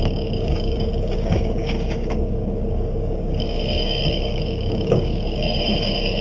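Steady low rumble and hum on a boat, with a few light clicks and scrapes from the heavy rod and reel as a big amberjack is fought.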